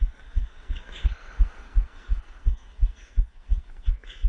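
Steady low thumps, about three a second, with a faint hiss over them: footfalls jolting a camera carried on the move.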